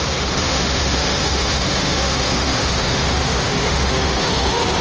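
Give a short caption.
Carpet-cleaning hot-water extraction wand being drawn across carpet, its vacuum pulling air and water up the hose with a steady hiss, over a low machine hum.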